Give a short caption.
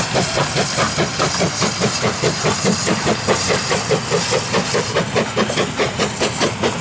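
GWR small prairie tank locomotive 5553 working hard with a china clay train: a steady rhythm of steam exhaust beats over hissing steam, growing louder as the train draws near and passes.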